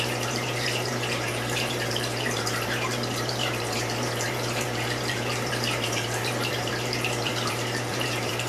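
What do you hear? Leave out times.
Saltwater aquarium water trickling and dripping steadily, with small crackles, over a steady low hum.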